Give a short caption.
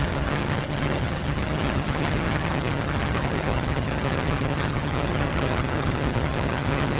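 Wind rushing over the onboard camera of an FPV aircraft in flight.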